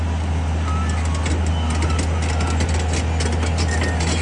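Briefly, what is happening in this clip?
Steady, even engine-like hum from a radio-controlled construction machine, with scattered small clicks.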